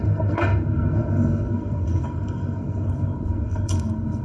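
A single sharp clink of metal cutlery against a ceramic soup bowl about half a second in, with a fainter tick near the end, over a low steady hum.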